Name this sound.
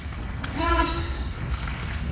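voice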